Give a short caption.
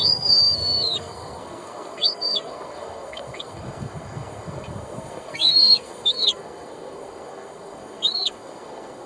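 Shepherd's whistle commands to a working sheepdog. The notes are short and rise and fall in pitch, often coming in pairs.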